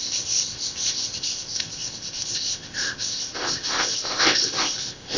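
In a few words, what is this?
marker pen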